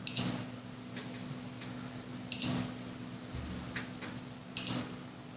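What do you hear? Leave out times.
An Escornabot robot running its programmed sequence.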